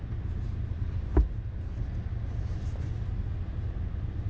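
One sharp plastic click, about a second in, as the new sun visor is handled against the headliner, over a steady low rumble.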